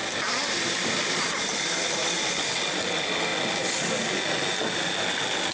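Automated stylus-assembly machinery running on a factory floor: a steady even hiss with a thin high whine and occasional sharp clicks, one of them near the end.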